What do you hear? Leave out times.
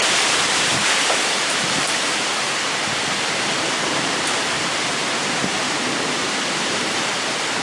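Thunderstorm downpour with storm wind in the trees.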